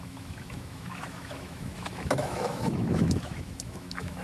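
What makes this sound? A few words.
canoe paddle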